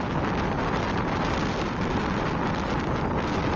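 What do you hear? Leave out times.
Steady rush of wind buffeting the microphone together with the rumble of a passenger train's coaches running at speed on the track, heard from an open door of a moving coach.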